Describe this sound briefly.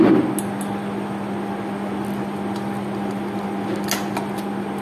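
Raw prawn being cleaned by hand: small clicks and crackles of shell and legs being pulled off.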